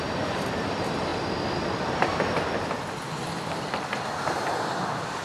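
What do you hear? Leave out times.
Slow-moving passenger train of EMD F40PH-2 locomotives and coaches on curved track.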